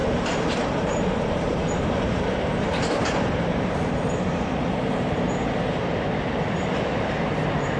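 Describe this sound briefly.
Twin-engine Airbus A320-family jet airliner taxiing, its engines running steadily at low power.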